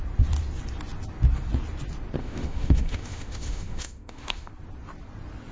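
Clear glitter slime being folded and squeezed by hand against a tabletop, with sticky crackling and squishing, a few dull presses, and sharp little pops about three and a half seconds in.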